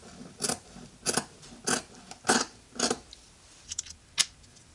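Scissors cutting through polyester craft felt: six short snips, about one every half second, followed near the end by two fainter clicks.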